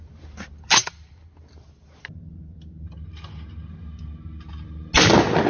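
Remington 1100 12-gauge gas-operated semi-automatic shotgun firing one shot of 8-shot birdshot about four and a half seconds in: a single sharp blast that echoes and fades away slowly. Before it come two faint clicks and a low steady hum.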